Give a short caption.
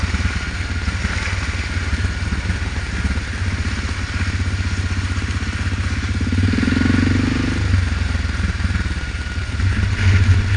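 Suzuki KingQuad 700 ATV's single-cylinder four-stroke engine running steadily while riding a rough dirt road.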